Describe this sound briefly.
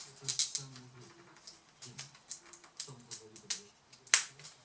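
Plastic display bezel of a Dell Inspiron 15 3558 being pried off the screen lid by hand.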